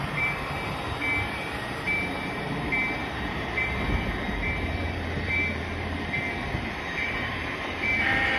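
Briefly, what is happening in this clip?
HO-scale model diesel locomotive's sound decoder playing through its small onboard speaker.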